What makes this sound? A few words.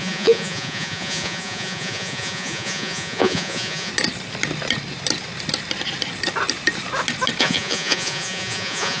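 spoon and bowl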